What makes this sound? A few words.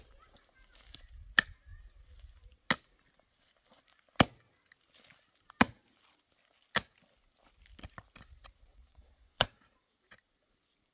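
mattock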